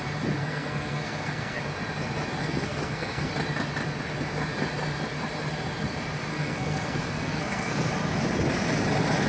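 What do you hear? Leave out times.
Aluminium coal gondolas of a coal train rolling past on the rails: a steady rumble of steel wheels with clickety-clack over the rail joints.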